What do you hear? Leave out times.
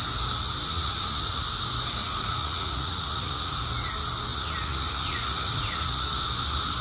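Cicadas droning in a steady, continuous chorus, with a few short high chirps scattered through it and a low rumble underneath.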